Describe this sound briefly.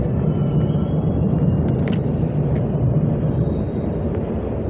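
A subway train pulling into the station.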